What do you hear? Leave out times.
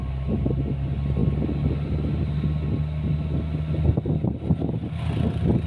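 An engine running at a steady speed.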